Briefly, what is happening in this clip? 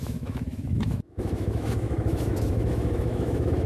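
Single-cylinder motorcycle engine running in low gear on a rough dirt trail, its pitch rising and falling as the throttle is opened and closed.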